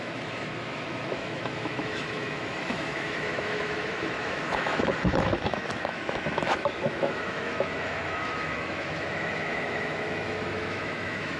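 HO scale model trains running on a layout: a steady hum with a faint whine of small locomotive motors and wheels on track, with a burst of clicking and clattering about five to seven seconds in.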